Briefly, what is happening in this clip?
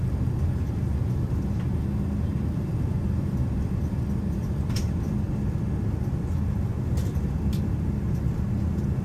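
Steady low rumble of a Boeing 787-9 cabin on final approach: engine and airflow noise heard from a window seat.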